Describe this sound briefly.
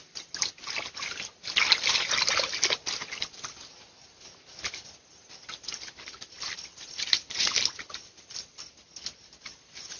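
Hands sloshing and splashing in shallow muddy water while groping for fish, in irregular bursts of splashes and trickles.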